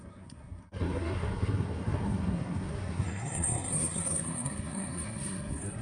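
City street traffic: vehicles passing with a steady rumble, which starts abruptly about a second in. A thin high whine is held for about three seconds in the second half.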